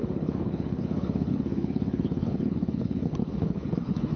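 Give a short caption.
Steady rushing of wind on a cyclist's action-camera microphone while riding on city roads, with motor traffic running alongside.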